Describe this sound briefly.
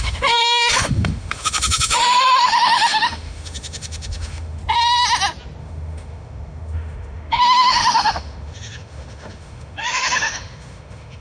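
Goat kids bleating.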